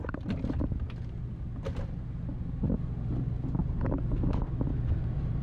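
Irregular knocks, footfalls and handling rubs as someone climbs the steps into a motorhome through its entry door, carrying the camera, over a steady low rumble.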